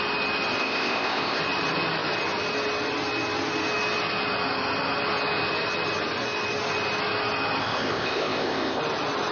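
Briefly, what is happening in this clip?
Panasonic MC-V5005 bagged upright vacuum cleaner with a 12-amp motor running steadily while it is pushed over carpet.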